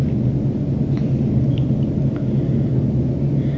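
A steady low hum is the loudest sound throughout. Over it come a few faint, light clicks as wet soaked dal is dropped by hand into an aluminium pressure cooker.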